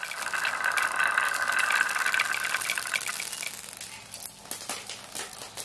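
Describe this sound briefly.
Dozens of glass marbles running down a wooden zigzag marble slope in a dense, continuous clicking clatter, knocking against each other and the wood and spilling onto a tile floor. A few single clicks come first.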